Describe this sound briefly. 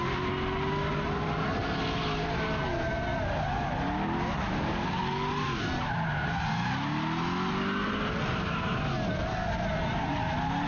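Drifting car's engine revving up and down over and over while its rear tyres screech and skid, with a steady high whine running over it.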